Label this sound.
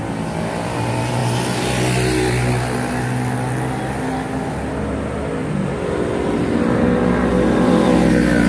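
motor vehicle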